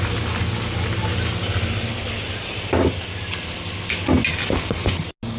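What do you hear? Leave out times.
Pork ribs sizzling in a frying pan over a steady low hum.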